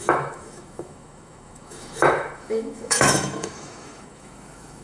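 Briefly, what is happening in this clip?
Kitchen knife slicing through cooked potatoes onto a wooden cutting board.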